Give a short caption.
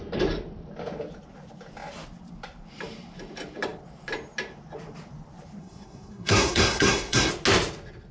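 Rapid hammer blows driving a screwdriver used as a chisel or punch into a steel seat bracket clamped in a bench vise, working its pins and welds loose. The blows come in about seven quick bursts of several ringing metal strikes each, with short pauses between.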